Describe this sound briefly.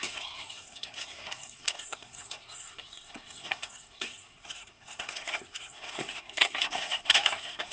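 Thin wire scraping and clicking against rusty galvanized iron sheet as it is threaded through punched holes and twisted tight, the loose sheet metal rattling.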